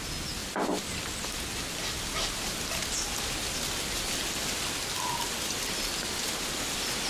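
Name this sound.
ambience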